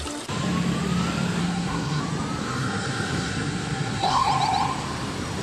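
Police car siren on a street: a wail whose pitch rises slowly twice and then sinks, followed about four seconds in by a short burst of quick chirping yelps, over the steady noise of passing traffic.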